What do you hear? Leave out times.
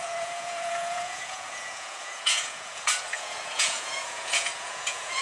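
John Deere 7530 tractor's six-cylinder diesel running under load as it pulls a five-furrow Lemken reversible plough through the soil.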